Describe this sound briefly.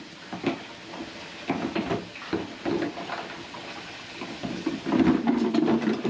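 Kitchen faucet running into a stainless steel sink, the water going down a drain just cleared of a grease clog.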